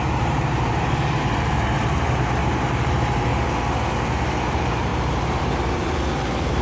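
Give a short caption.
Belarus tractor's diesel engine running steadily under load while hauling a trolley heavily loaded with sugarcane.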